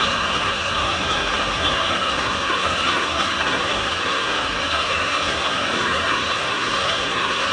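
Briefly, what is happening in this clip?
Cliff railway funicular car running down its inclined track: a steady mechanical running noise of wheels on rails and the haulage cable and sheaves.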